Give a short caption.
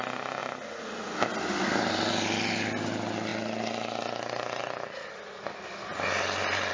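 Scania 142H's 14-litre V8 running through an open, straight-through exhaust as the truck drives past under acceleration.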